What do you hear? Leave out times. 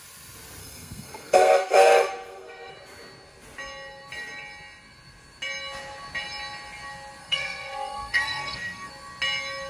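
Sierra Railway No. 3, a 4-6-0 steam locomotive, hissing loudly as steam blows from its open cylinder cocks, the hiss swelling and fading.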